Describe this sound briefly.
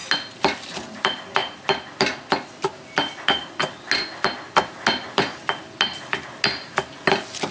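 Food being chopped or pounded in a kitchen.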